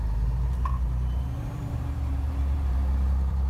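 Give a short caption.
Old bonneted Scania truck's diesel engine running under way, heard inside the cab.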